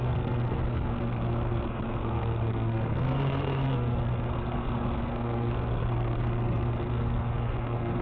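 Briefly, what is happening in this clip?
Blade 350QX quadcopter's brushless motors and propellers buzzing steadily.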